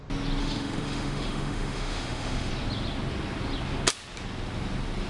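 A single sharp crack of an air rifle (pellet gun) firing, about four seconds in, over steady outdoor background noise.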